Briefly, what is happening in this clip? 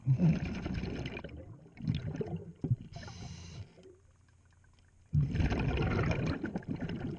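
A scuba diver breathing underwater through a regulator.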